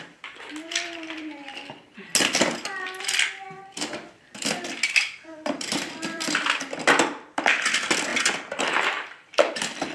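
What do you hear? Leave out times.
Wooden and plastic toy trains clacking against each other as they are gathered up by hand and dropped into a plastic storage bin, in a run of uneven clatters.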